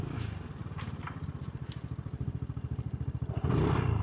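Keeway XDV250 scooter's 250 cc single-cylinder engine running at low speed, a steady fast pulsing, with a brief louder swell near the end.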